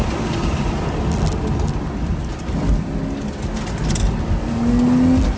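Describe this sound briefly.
A 2009 Porsche Cayman's flat-six engine heard from inside the cabin, revving up and easing off again and again as the car accelerates and slows, over a steady low road rumble.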